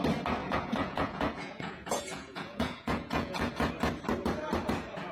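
Paintless dent repair tapping: a tap-down tool knocking down high spots on a car's front fender panel in a quick, steady train of light taps, about four or five a second, with a brief break about two seconds in.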